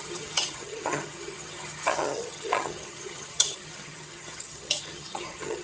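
Wooden spatula stirring and scraping chopped vegetables in a pan of hot oil: a steady sizzle broken by irregular scrapes and knocks against the pan as they are sautéed.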